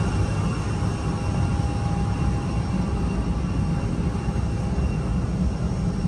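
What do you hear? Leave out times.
Steady low rumble and rush of air inside a parked Airbus A320 cabin during boarding, the cabin air-conditioning running, with a faint steady whine over it.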